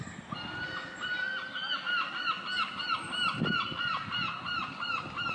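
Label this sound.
bird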